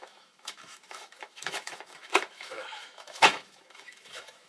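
Cardboard box being handled and opened by hand: rustling and scraping of the cardboard with scattered clicks, and two sharp knocks about two and a half and three and a half seconds in.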